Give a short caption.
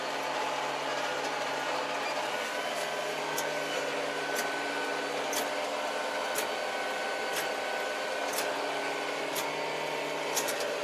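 Kubota 75 hp tractor's diesel engine running steadily at an even speed, heard from inside the cab.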